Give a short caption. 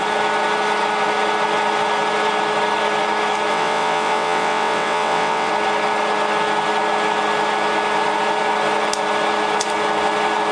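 Electric oil-free snack maker running with a steady motor hum while the popcorn kernels in its drum heat up, before most of them pop.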